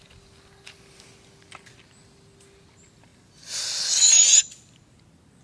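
Air hissing out of the toy car's inflated balloon for about a second, with a thin high whistle in it, about two-thirds of the way in. Before it, a faint steady low tone.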